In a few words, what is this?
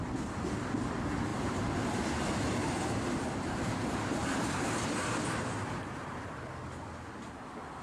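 freight train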